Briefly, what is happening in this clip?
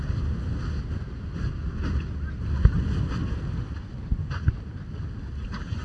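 Wind buffeting the microphone in gusts, a low rumble that swells and fades, over the steady wash of small waves on a sandy beach.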